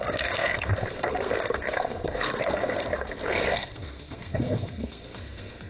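Bubbling and rushing water around an underwater camera as a freediver rises to the surface, in a run of noisy bursts that stops about four seconds in, with one short burst just after.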